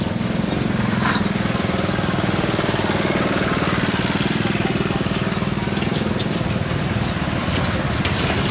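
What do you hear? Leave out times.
Steady low rumble of a small engine running nearby, with a few light clicks and knocks from a knife on a wooden cutting board.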